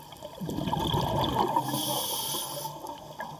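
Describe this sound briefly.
Scuba diver breathing through a regulator underwater.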